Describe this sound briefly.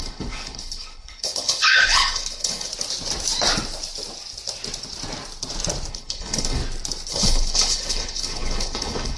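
Husky puppies and their mother scampering on a wooden floor, claws clicking and skittering in quick irregular patters.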